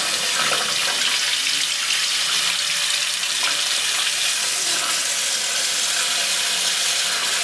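Water running steadily from a bathroom tap into a porcelain sink, splashing over hands being washed under the stream: an even hiss.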